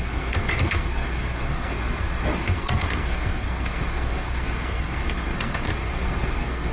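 A few sharp clicks of computer keys and mouse buttons: a quick cluster about half a second in, a louder single click near three seconds and a couple more around six seconds, over a steady low hum.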